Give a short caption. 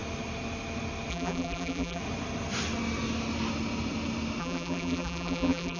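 Vac-Con vacuum/jetter unit's Deutz six-cylinder pony motor running steadily, with a steady high whine over the engine hum.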